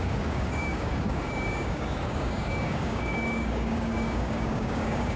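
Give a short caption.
Steady city road-traffic noise, a dense low rumble of passing vehicles.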